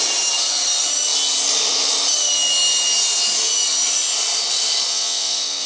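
Milwaukee 7 1/4-inch cordless sliding miter saw running at a steady high whine as its blade is slid through 1/4-inch plywood. Near the end the trigger is let go and the electric brake stops the blade quickly, the pitch falling fast.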